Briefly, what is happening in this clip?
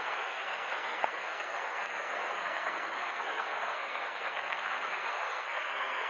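Sea waves washing over and around shoreline rocks: a steady rushing of surf and moving water.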